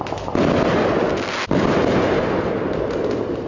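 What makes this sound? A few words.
fireworks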